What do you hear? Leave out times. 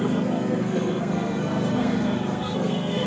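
A vehicle engine idling steadily, a low even drone, with people talking in the background.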